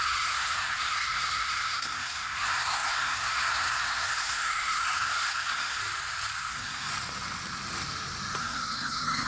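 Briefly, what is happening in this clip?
Masala frying and sizzling in a metal kadai, stirred with a metal spatula that scrapes against the pan.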